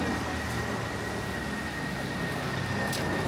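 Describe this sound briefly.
A motor vehicle running close by in the street.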